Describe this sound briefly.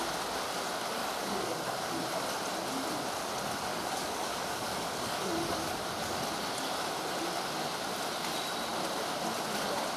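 Steady rain falling, an even, unbroken hiss.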